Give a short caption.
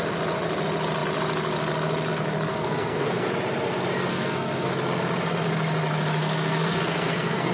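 Snowplow truck's engine running steadily under a constant wash of noise, its low hum wavering up and down in pitch now and then.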